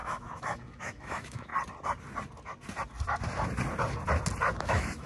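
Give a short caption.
A dog panting hard, with irregular crunching of slush and snow throughout.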